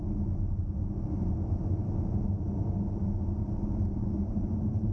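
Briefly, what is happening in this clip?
2013 Dodge Challenger SRT8's 6.4-litre HEMI V8 running at a steady cruise: a low, even engine rumble held at a nearly constant note.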